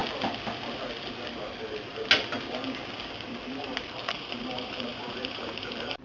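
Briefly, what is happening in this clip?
Eggs with tomato, spinach, hot dog and salami sizzling in a frying pan while a wooden spatula stirs and scrapes them, with frequent irregular scraping clicks against the pan and one sharper tap late on.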